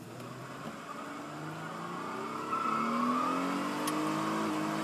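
Honda van's engine revving, heard from inside the cabin: the pitch climbs and the sound grows louder over the first three seconds, then holds at high revs, building up to a tyre-smoking burnout.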